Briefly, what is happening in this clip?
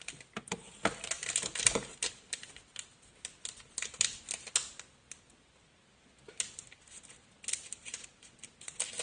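Foil wrapper of a Pokémon Battle Styles booster pack crinkling and tearing as it is worked open by hand: scattered crackles with two short lulls.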